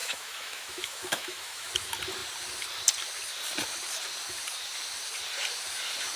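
People eating small steamed fish with their fingers: scattered mouth smacks and small sharp clicks as the fish is sucked off the bones, with rustling of the banana-leaf wrapping, over a steady outdoor hiss.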